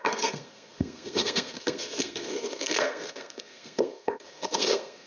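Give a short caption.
Chef's knife slicing raw sweet potatoes on a wooden cutting board: crisp cutting strokes through the firm flesh and the blade meeting the board.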